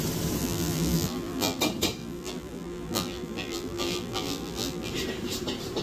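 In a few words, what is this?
kitchen noise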